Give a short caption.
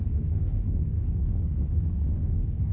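Boeing 767-300ER cabin noise while taxiing: a steady, loud low rumble of the engines and rolling gear, heard from a window seat over the wing.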